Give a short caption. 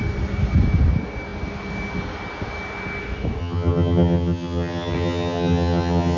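Aircraft engines running with a steady whine over a low rumble, growing louder throughout.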